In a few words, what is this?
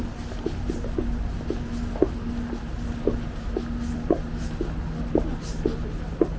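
footsteps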